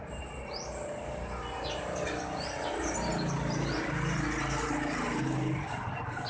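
Birds chirping over a steady high insect drone, with a low hum that swells in the middle and cuts off suddenly about five and a half seconds in.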